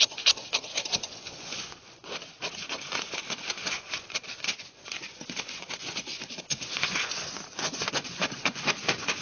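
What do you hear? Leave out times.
Scissors cutting through pink pattern paper: a long, irregular run of quick, crisp snips, with the paper rustling as it is handled.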